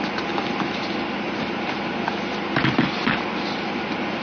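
Cardboard Samsung Galaxy S4 retail box handled by hand: a few light taps and knocks about three seconds in, over a steady faint hiss.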